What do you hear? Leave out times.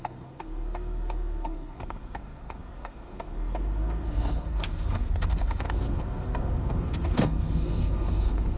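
A car pulling away from a stop and driving on, heard from inside.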